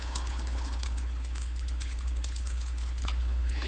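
Computer keyboard typing: a quick, irregular run of faint keystroke clicks over a steady low hum.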